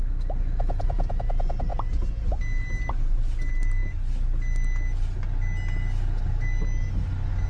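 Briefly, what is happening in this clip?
Truck engine running at low revs, heard from inside the cab.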